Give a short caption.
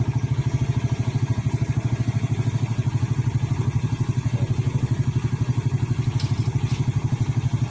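Small motorcycle engine idling.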